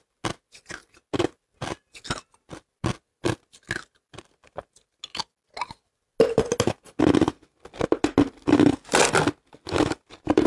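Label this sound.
ice chewing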